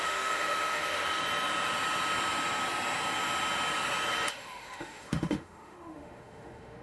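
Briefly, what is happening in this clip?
Electric heat gun running: its fan blows steadily with a steady whine.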